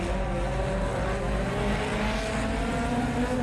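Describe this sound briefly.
A Honda Civic EG hatchback dirt-track race car's four-cylinder engine running hard under racing. Its revs repeatedly climb and fall.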